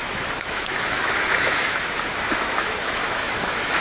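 Sea water splashing and churning steadily against the side of a small boat. Two sharp clicks sound close together about half a second in.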